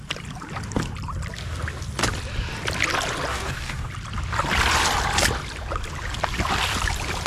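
Water splashing and sloshing around a small inflatable fishing boat, with scattered knocks and clicks and a steady low rumble underneath; the splashing swells twice, about a third of the way in and again near the end.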